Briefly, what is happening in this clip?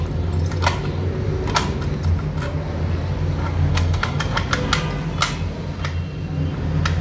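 Metallic clicks and clacks of a brass key turning in an IHS Kilit rim gate lock as its bolts are thrown and drawn back, with keys jangling against the lock body; the clicks come irregularly, some in quick runs, over a steady low hum.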